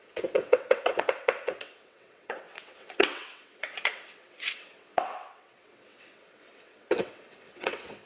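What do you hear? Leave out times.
Repeated bursts of rapid tapping and clatter as oats are shaken from a canister into a plastic blender cup.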